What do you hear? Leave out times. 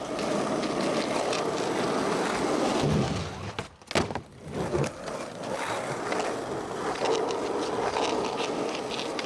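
Skateboard wheels rolling over rough asphalt, broken again and again by sharp clacks of the tail popping and the board landing.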